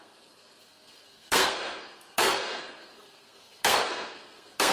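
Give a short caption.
Gunshots, about five loud ones and a fainter one, each ringing out in a long echoing tail.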